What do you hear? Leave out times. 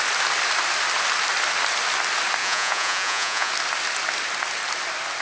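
A large seated audience applauding in a hall.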